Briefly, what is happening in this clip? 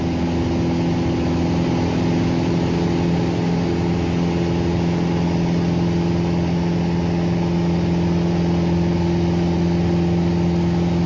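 Piper Warrior's four-cylinder Lycoming O-320 engine and propeller at full takeoff power: a steady drone of unchanging pitch, heard inside the cabin during the takeoff roll, lift-off and climb-out.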